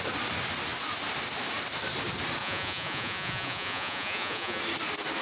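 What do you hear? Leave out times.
Steady rain falling, an even hiss sprinkled with sharp ticks, with the frying crackle of a stick welder's arc in it while the arc is struck.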